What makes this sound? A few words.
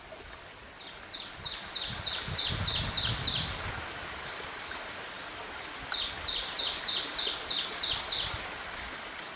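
bird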